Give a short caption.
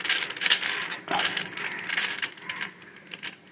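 The plastic layers of a 4×4 Rubik's cube are turned quickly by hand as a move sequence is run through, clicking and clacking. The turns come in three quick runs.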